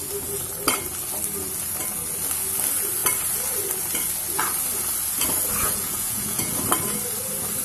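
Potato and brinjal pieces sizzling as they fry in oil in a metal pot, stirred with a metal spatula that scrapes and knocks against the pot about once a second.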